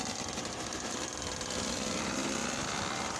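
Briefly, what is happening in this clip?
Small dirt bike engines running as the bikes ride, their pitch rising and falling with the throttle.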